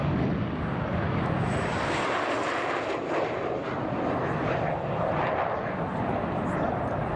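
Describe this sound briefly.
Military jet aircraft flying past at low altitude.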